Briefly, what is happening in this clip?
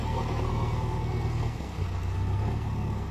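JCB backhoe loader's diesel engine working under load, its drone easing off and picking up again several times.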